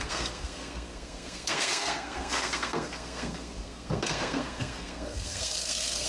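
Kitchen clatter: a series of sharp metal clanks and knocks, about five, as a baking sheet of foil-wrapped fish is handled at the oven, followed by a steady high hiss near the end.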